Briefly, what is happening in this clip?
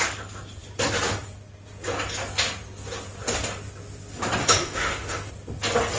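Someone rummaging off to one side: irregular rustling and clattering of objects being moved and handled, with a few sharp knocks.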